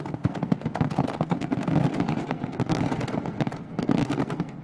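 Fireworks grand finale: aerial shells bursting in a rapid, continuous barrage, many loud bangs and pops a second overlapping one another.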